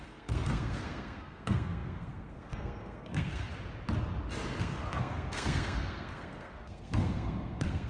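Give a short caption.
Size 5 basketball bouncing on a wooden gym floor.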